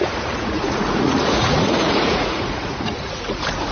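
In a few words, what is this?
sea waves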